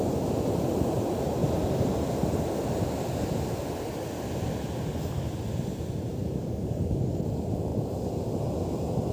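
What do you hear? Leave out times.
Strong wind buffeting the microphone over the steady rush of breaking surf.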